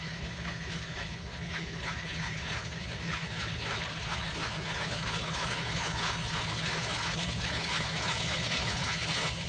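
The Toyota FJ Cruiser's swapped-in V8 engine, a GM LS3, running steadily at an even, unchanging pitch, with a steady rushing noise over it.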